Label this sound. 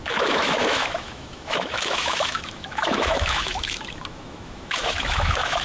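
fish splashing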